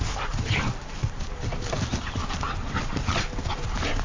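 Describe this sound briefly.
Two dogs play-fighting on grass, with dog noises over a quick, irregular run of short scuffling sounds.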